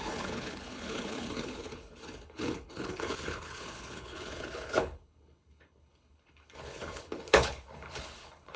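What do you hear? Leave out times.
A cardboard rail-kit box and its steel server rack slide rails being handled.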